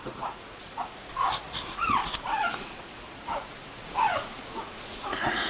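Puppies whimpering and yipping: a string of short, high cries, some falling in pitch, with a few sharp clicks among them.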